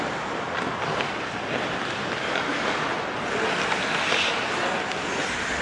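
Steady hiss of ice hockey skates carving the rink ice, with a few faint clicks.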